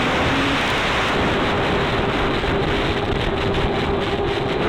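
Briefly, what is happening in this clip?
Electric motor and propeller of a battery-powered FPV model airplane, heard from on board as a steady whine under a heavy hiss of wind noise.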